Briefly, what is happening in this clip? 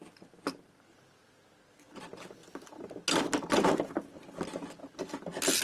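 Ratchet wrench clicking, with metal clinks from an eccentric stud extractor, as the cylinder studs are turned out of a Motobécane AV89 moped engine block.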